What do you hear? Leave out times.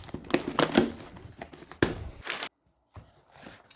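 A cardboard box being unpacked by hand: packing tape ripped off, cardboard and packing rustled and torn, and parts set down on a wooden table with knocks.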